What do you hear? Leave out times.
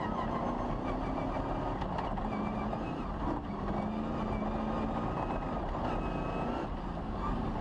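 Cross-country rally car's engine running hard on a rough stage, its pitch rising and falling in steps with throttle and gear changes, over a constant rumble with knocks from the track.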